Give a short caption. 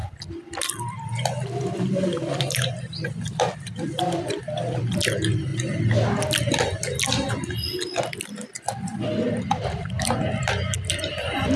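Gray langur chewing and crunching hard food it has taken from a hand: many sharp, irregular crunches close by, over a steady low rumble.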